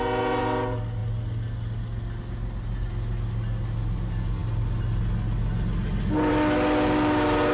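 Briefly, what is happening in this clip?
Diesel freight locomotive horn sounding over the steady rumble of a passing freight train.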